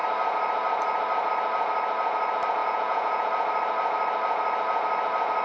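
Proto-Sound 3.0 sound system of an MTH Rail King SD60 O scale model locomotive playing its diesel engine idle through the model's small speaker: a steady, even rumble with a thin steady whine over it.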